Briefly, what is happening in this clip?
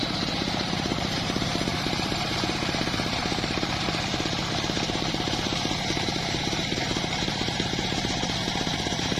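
Homemade circular saw bench ripping logs of very hard timber into planks.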